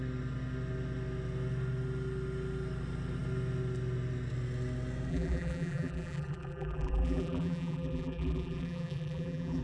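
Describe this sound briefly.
Small gasoline engine of lawn-care equipment running steadily at working speed, its pitch shifting slightly now and then.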